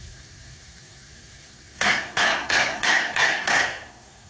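Six light hammer taps, about three a second, on a wooden block held against the exhaust valve of a Honda CB550 cylinder head, trying to knock loose carbon that is keeping the valve from sealing.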